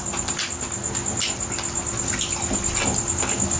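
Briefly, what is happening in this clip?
Close-miked eating sounds: wet chewing and lip smacking on roast chicken, an irregular run of quick clicks and smacks. A steady faint high-pitched whine sits behind it.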